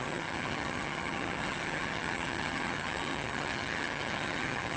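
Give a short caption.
Jet engines of a Boeing 747-400F freighter running at taxi power as it rolls in, a steady loud roar.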